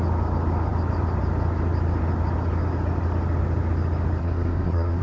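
Distant jet airliner taking off far down the runway, heard as a steady low rumble, with a steady high hiss over it.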